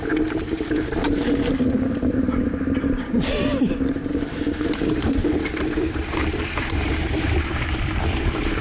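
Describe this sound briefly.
Mountain bike riding down a rough forest dirt trail: tyres rolling over dirt, roots and rocks with frequent knocks and rattles.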